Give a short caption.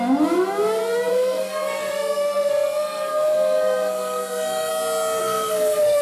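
Several outdoor warning sirens, among them a rotating Thunderbolt 1000B, sounding a tornado-warning wail together: their pitches slide slowly down and back up out of step with one another.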